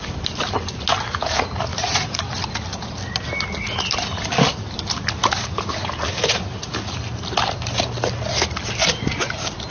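A chocolate Labrador retriever chewing a wedge of watermelon, with irregular crunches and smacks as it bites into the flesh and rind.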